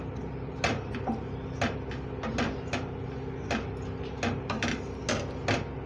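Wooden spatula scraping and knocking against a steel kadai while stirring desiccated coconut as it dry-roasts: short irregular clicks, roughly two a second, over a steady low hum.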